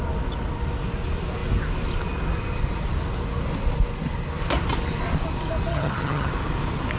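Steady background noise of road traffic with a low rumble, faint distant voices around the middle, and a few sharp clicks.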